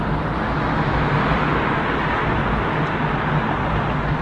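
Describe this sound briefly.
Steady city road traffic: a continuous rush of car and truck engines and tyres, swelling now and then as vehicles pass.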